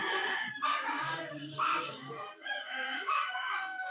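Animal calls: short sharp calls about once a second, then a long held call of about two seconds that falls slightly in pitch near the end.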